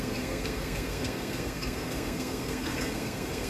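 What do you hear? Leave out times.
Diesel locomotive idling steadily at close range.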